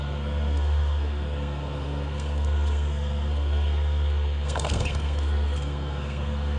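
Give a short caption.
A motor or engine running steadily with a low hum.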